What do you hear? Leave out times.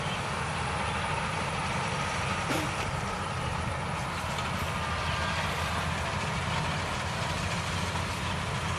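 Combine harvester engine running with a steady drone as the machine works the paddy field.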